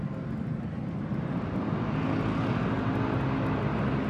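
Steady exhibition-hall noise: a droning hum under a general crowd hubbub, growing a little louder about one and a half seconds in.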